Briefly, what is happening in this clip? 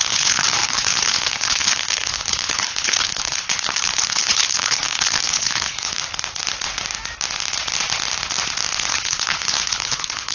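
Ground fountain firework spraying sparks: a continuous dense crackling and hissing.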